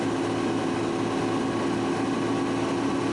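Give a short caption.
Mercedes-Benz W124 engine running steadily with road noise while driving.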